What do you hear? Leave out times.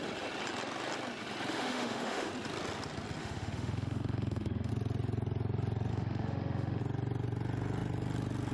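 Off-road buggy engine running as the buggy drives over rough ground.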